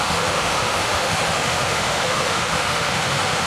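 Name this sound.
motorcycle engine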